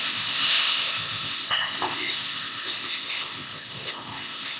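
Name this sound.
frying pan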